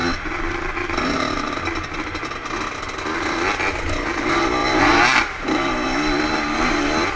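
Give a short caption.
Two-stroke dirt bike engine being ridden hard off-road, its revs rising and falling with the throttle and gear changes.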